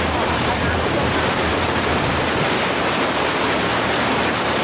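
Steady rushing of floodwater churned up by a vehicle driving through a flooded street.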